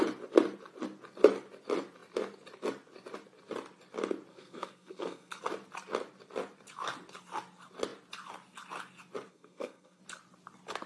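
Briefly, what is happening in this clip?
Hard, crunchy ice being bitten and chewed.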